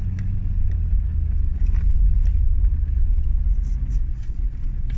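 Low, steady rumble of a car driving over desert sand, heard from inside the cabin, with a few faint clicks and rattles.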